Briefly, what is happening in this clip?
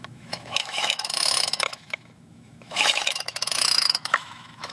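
Irregular sharp clicks and ratcheting from the exposed clutch and flywheel parts of a small four-stroke engine that is not running.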